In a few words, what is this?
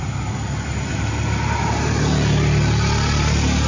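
engine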